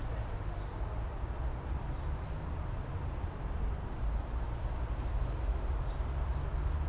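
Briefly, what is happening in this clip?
Steady low rumble and hum of a tram standing at a station platform, over city traffic noise.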